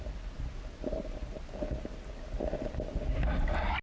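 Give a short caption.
Muffled underwater sound from a camera submerged in a brook.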